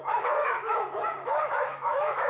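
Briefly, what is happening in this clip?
Small dog barking in quick, high-pitched, rising-and-falling cries.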